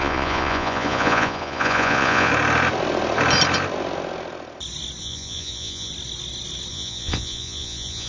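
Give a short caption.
Tractor engine running steadily with a knocking low beat.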